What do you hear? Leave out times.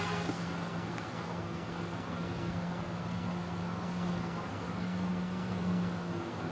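A steady engine hum with a low tone that wavers slightly in pitch.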